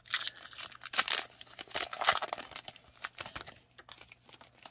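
Trading-card pack wrapper being torn open and crinkled by hand, a dense run of crackling that thins out after about three and a half seconds.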